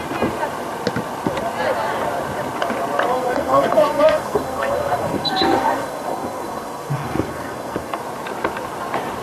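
Distant, indistinct voices of players and spectators calling out during a soccer match, strongest in the middle of the stretch, with a few sharp knocks scattered through it.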